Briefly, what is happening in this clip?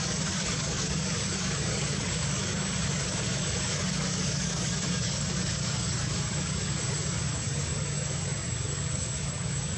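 Steady outdoor background noise: a low rumble under an even hiss.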